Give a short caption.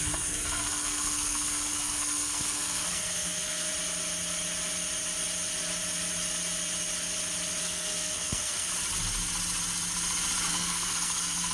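CNC machining center boring 6Al-4V titanium with a Kennametal ModBore KCU25 boring bar under flood coolant.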